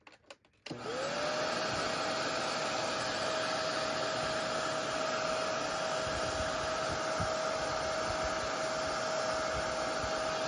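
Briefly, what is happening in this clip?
Maytag Savvy upright vacuum cleaner switched on after a few clicks. Its motor spins up to a steady whine and keeps running.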